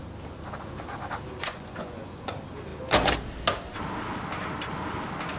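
Small clicks and handling noises of desk work, then two loud sharp knocks about two and a half seconds in, followed by steady outdoor background noise.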